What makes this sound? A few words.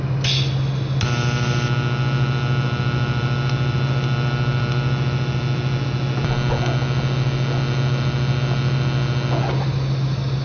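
welding arc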